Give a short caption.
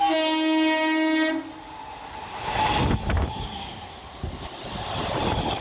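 Electric multiple-unit suburban train sounding two long horn blasts.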